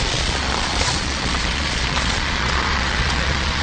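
Steady wind rumble on the microphone, with a few faint clicks.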